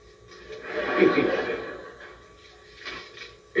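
Studio audience laughing: a swell of crowd laughter that rises about half a second in, peaks just after a second and fades away within about two seconds.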